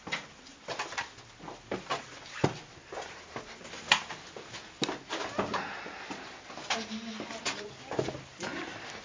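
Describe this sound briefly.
Footsteps and scuffs on rock with frequent short knocks, under indistinct voices of people nearby, all sounding close and boxy in a narrow rock-cut tunnel.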